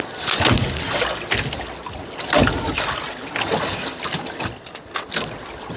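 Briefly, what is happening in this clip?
Scattered knocks and bumps on a small fishing boat as a freshly caught skipjack tuna is handled, over a low wash of wind and water.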